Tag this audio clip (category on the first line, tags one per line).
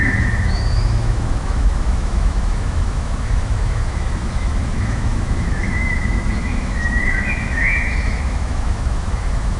Soundscapes > Nature
phenological-recording
raspberry-pi
alice-holt-forest
nature
meadow
soundscape
field-recording
natural-soundscape